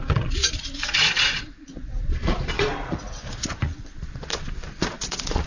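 Kitchenware clinking and knocking: a series of short, light clicks and taps, with a louder scraping rush about half a second in.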